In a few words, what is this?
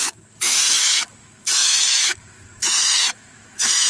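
spray can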